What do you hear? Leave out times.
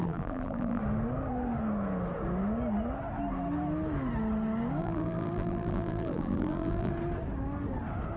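Drift cars sliding on a track: engines revving hard, the pitch climbing, holding high and dropping back again many times, with tyres squealing.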